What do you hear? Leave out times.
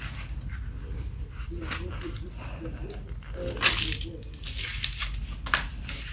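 Thin perforated plastic air-conditioner deflector sheet crinkling and rustling as it is handled, with small plastic clicks as a clip is worked onto its edge.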